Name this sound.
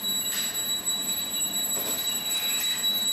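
RC car motor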